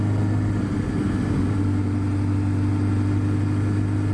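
2004 Kawasaki Concours 1000's inline-four engine running steadily at cruising speed, its note wavering briefly about a second in.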